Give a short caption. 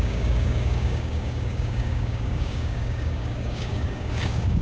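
Steady low rumble under a hiss of outdoor noise, with a few short clicks.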